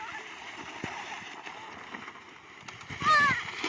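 A steady rushing noise runs throughout, and a high-pitched voice calls out briefly a little past three seconds in.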